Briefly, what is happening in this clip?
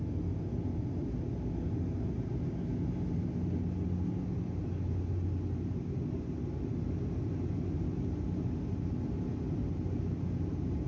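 Cabin drone of a high-wing turboprop airliner climbing after takeoff.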